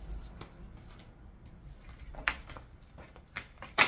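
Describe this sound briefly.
A deck of tarot cards being shuffled by hand.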